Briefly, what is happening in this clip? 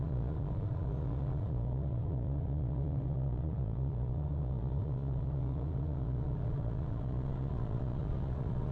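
Steady low vehicle rumble, even in level.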